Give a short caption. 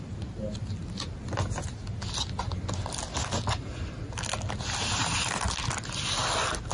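Cardboard slipcover being handled and slid off a plastic Blu-ray case: faint clicks and rustles.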